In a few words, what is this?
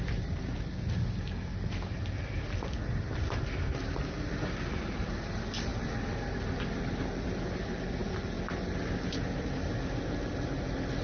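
ambient noise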